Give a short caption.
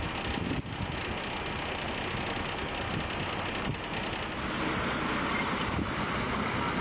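A boat's motor running steadily.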